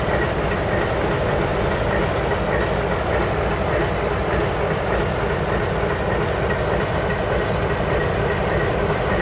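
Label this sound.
diesel locomotive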